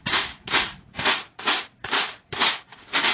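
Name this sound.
snare wires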